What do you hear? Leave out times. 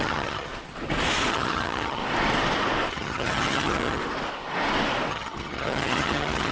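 Skis sliding and scraping over snow on a descent, with wind rushing over the microphone.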